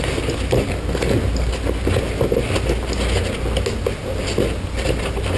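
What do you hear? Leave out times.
Parachute canopy nylon and deployment bag being handled during packing: faint rustling with irregular soft clicks and taps.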